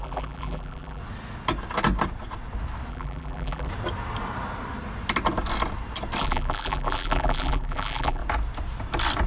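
Hand ratchet clicking in quick back-and-forth strokes as it tightens the battery hold-down clamp bolt. It starts about five and a half seconds in, after a few scattered metal clicks as the socket is fitted.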